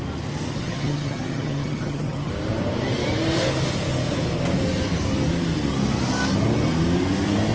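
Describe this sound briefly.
Motorcycle engine revving up and falling back again and again.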